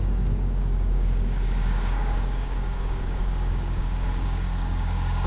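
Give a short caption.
Car engine running, heard from inside the cabin.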